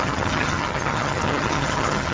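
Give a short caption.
Steady rumbling noise of riding a bicycle down a street, with no single event standing out.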